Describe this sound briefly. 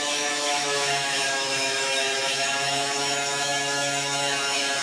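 A power tool running with a loud, steady droning whine, a pitched hum that wavers slightly in pitch and sounds like an airplane landing.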